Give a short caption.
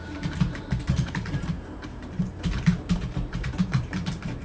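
Typing on a computer keyboard.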